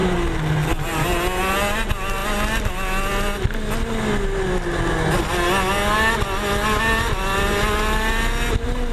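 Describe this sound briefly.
Two-stroke engine of a KZ gearbox racing kart at racing pace, heard onboard. Its pitch climbs and drops over and over as the driver shifts through the gears and brakes for corners.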